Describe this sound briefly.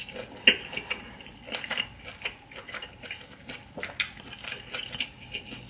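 Close-miked chewing and wet mouth and lip smacking while eating sauced seafood, a steady run of many short, sticky clicks.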